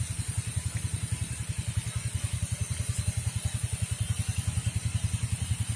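A small engine running steadily at an even idle, with a regular chugging pulse about ten beats a second and a thin steady high whine over it.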